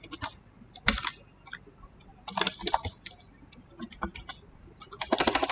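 Computer keyboard typing, quiet: scattered single keystrokes, then a quick run of rapid key presses near the end as backspace is tapped repeatedly to delete text.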